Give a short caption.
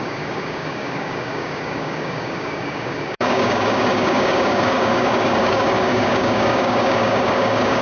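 Steady jet engine and rushing-air noise of aircraft in flight, in spliced sections that jump abruptly in loudness.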